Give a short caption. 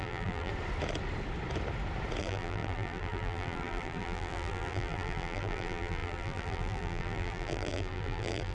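Wind buffeting the microphone and tyre noise of a bicycle rolling on a tarmac road, a steady rushing rumble.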